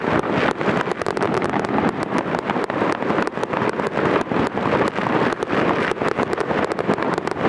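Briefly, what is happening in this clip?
Festive fireworks salute: a dense, continuous barrage of bangs and crackling.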